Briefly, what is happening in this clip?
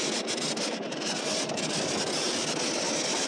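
Miniature steam locomotive on the move: a short blast of its steam whistle.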